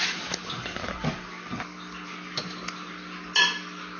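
Metal kitchenware clinking: a few light clicks and knocks, then one sharp metallic clink with a short ring about three and a half seconds in, over a faint steady hum.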